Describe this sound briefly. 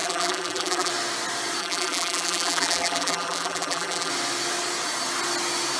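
Hoover Dirt Finder Legacy upright vacuum running steadily on carpet: a constant motor whine over airflow rush, varying only slightly as it is pushed back and forth.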